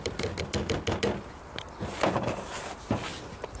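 Cane sugar tipped from a plastic lid into a glass jug of horchata, giving a quick run of light ticks and taps. This is followed by a couple of separate knocks of the lid or utensils against the jug or table.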